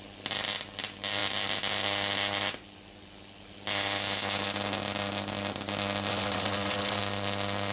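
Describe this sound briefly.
Vacuum tube Tesla coil discharging: sparks arcing onto a ceramic plate on the top load, a steady mains-rate buzz with a sizzling hiss over it. The buzz breaks off briefly several times and resumes.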